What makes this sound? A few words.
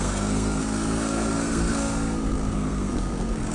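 motorcycle engine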